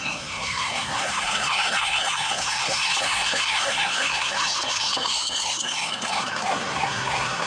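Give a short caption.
Two police car sirens sounding together in a fast up-and-down yelp, overlapping one another.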